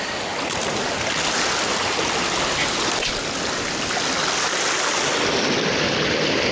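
Small waves washing against shore rocks, a steady surf hiss that swells slightly toward the end, with two faint clicks about a half and three seconds in.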